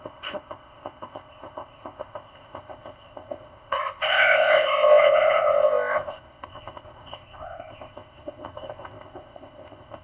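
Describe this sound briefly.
Backyard hens clucking softly.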